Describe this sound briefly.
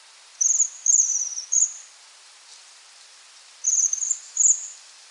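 Bohemian waxwings calling: short, high, thin calls repeated at irregular intervals, some bunched and overlapping, over a faint steady hiss.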